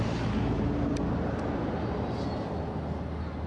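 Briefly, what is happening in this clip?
A road vehicle passing close by.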